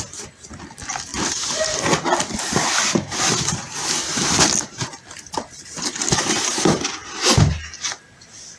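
Hands opening a taped cardboard box: packing tape peeled off, cardboard flaps scraping and rustling, and corrugated cardboard packing shuffled, with scattered knocks and two sharper taps near the end.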